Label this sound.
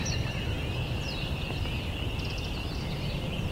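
birds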